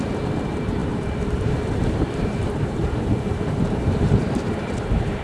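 Boeing 737-800's CFM56-7B turbofan engines on final approach: a steady low rumble with faint held whining tones, mixed with wind buffeting the microphone.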